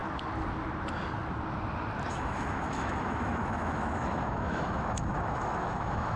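Steady outdoor noise: wind buffeting the microphone over a constant wash of city traffic, with a few faint high clicks.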